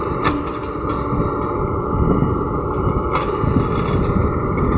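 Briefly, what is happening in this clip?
LiuGong crawler excavator's diesel engine running steadily under load as the bucket digs through soil. Three sharp metallic knocks come through it.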